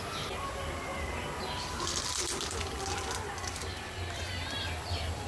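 Small birds chirping now and then in short calls, with a quick burst of sharp clicks or flutters about two seconds in, over a steady low hum.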